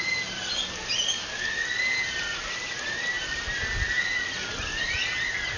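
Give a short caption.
Small birds chirping and twittering over a steady hiss.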